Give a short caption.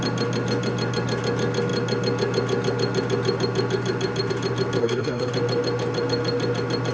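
Machine tool cutting an aluminum brake caliper bracket: a steady motor hum throughout.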